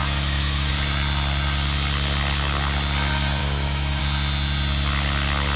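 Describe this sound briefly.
Align T-REX 700 radio-controlled helicopter hovering.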